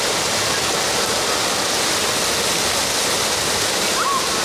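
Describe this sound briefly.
Steady rushing of river water pouring over a rock ledge into a small rapid.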